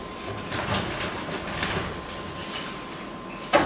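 Large recycled-pine mirror frame being handled and shifted, with irregular scuffs and rubbing of wood, then one sharp wooden knock near the end.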